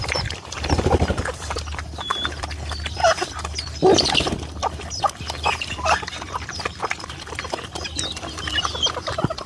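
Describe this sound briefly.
Several dogs lapping and chewing wet food from a tyre feeder, a steady run of small wet smacks and clicks, with chickens clucking now and then.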